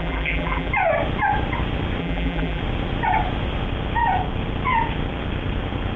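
Puppies giving faint, short, high-pitched whimpers, each call dropping in pitch: a quick cluster about a second in, then three more spaced out later.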